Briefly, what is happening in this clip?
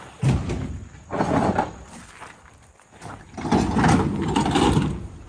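Heavy metal gear being handled: repeated clunks and scraping.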